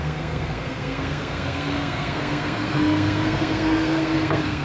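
A steady mechanical hum with a faint whine that rises slightly in pitch. One light click comes about four and a half seconds in.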